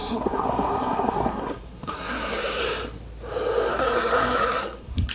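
A hit drawn through a water-filled electric dab rig with a quartz atomizer bucket: the water bubbles rapidly for about a second and a half, followed by two long breaths.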